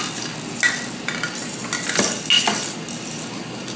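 Hanging plastic toys on a baby bouncer's toy bar being grabbed and knocked: a few short, irregular clicks and clinks, the loudest right at the start.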